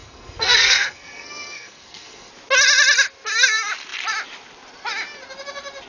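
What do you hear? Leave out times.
Goat kids bleating again and again: about a dozen short, quavering bleats from more than one kid, some loud and close, others fainter.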